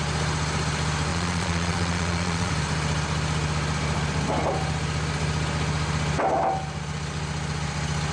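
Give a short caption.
Wood-Mizer LT15 band sawmill's blade cutting through a red oak log with a steady high hiss over its running engine.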